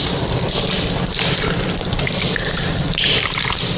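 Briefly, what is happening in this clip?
Tap water running into a basin while hands are rubbed and rinsed under the stream, with irregular splashing.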